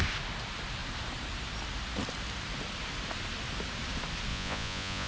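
Wind on the microphone: a strong low buffet in the first half-second, then a steady breezy hiss with a low rumble, and a couple of faint taps.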